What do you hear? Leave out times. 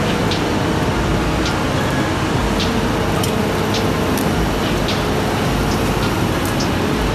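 Steady low rumbling street noise, with faint small clicks scattered through it.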